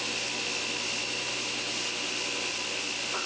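Homemade KMG-style 2x72 belt grinder running at speed, its belt and contact wheel giving a steady whirring rush with a thin high whine on top. A low hum under it stops near the end.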